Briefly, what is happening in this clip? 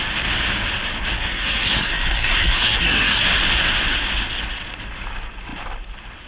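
Wind buffeting a helmet-mounted GoPro's microphone as a mountain bike rides fast down a dirt trail.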